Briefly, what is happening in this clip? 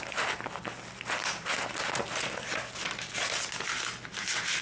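A stack of US $20 and $50 paper bills being handled, the paper crinkling and rubbing in irregular strokes, with many brief, sharp flicks as bills are moved.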